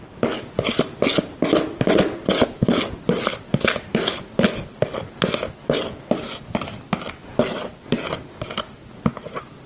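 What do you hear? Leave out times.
A spoon scraping thick chocolate cake batter out of a mixing bowl into a springform pan.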